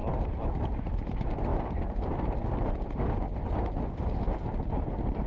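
Racehorses galloping on grass turf, heard close up from the rider's helmet camera: a fast, continuous run of hoofbeats.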